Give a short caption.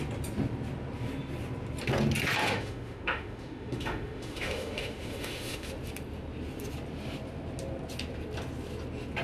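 Hand work on a TV's backlight: scattered clicks and light knocks of small parts and tools being handled.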